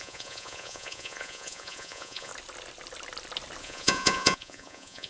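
Battered green tomato slices frying in hot oil in a cast-iron skillet: a steady sizzle. A little past halfway, a metal utensil clinks two or three times with a short ring.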